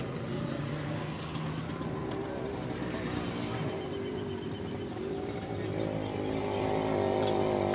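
A motor running steadily with an even hum, growing louder over the last couple of seconds. A few sharp clicks of metal skewers being handled on the grill come near the start and near the end.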